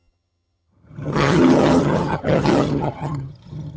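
The MGM lion logo roar: after about a second of silence, two loud roars follow one another, then a weaker growl that fades out.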